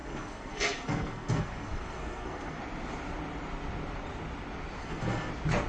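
Plywood strips being set down and pressed onto the underside of an upturned galvanized steel trunk: a few wooden knocks on hollow sheet metal, a cluster about half a second in and more near the end, over steady low background noise.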